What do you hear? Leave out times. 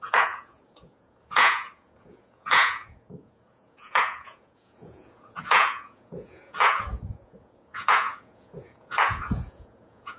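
Chef's knife slicing through a cucumber and striking a wooden cutting board.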